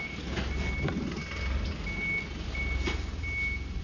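A vehicle's reversing alarm beeping steadily, about three high beeps every two seconds, over the low rumble of an idling engine, with a few short knocks.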